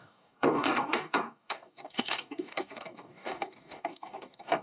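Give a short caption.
Phillips screwdriver backing out the two screws that hold the lower clip on the plastic casing of a Senville AURA mini-split indoor head: a run of small clicks, ticks and scrapes.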